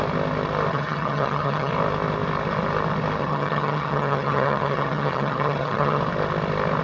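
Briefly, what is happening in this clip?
Pilatus PC-6 Turbo Porter's PT6A turboprop engine and propeller running at low landing power, a steady hum with a droning low tone through the approach, touchdown and rollout.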